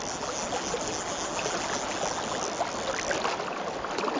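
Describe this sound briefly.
Steady rush of flowing river water.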